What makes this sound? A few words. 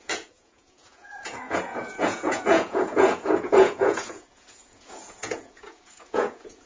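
sawing plastic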